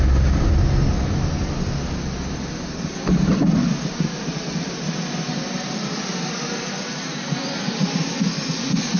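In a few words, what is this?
drone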